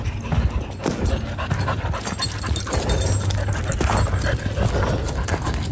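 A dog panting, with irregular footsteps along a trail.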